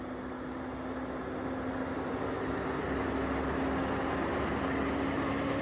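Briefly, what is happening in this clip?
Caterpillar-engined Alstom diesel-electric locomotive powering up to pull a train away.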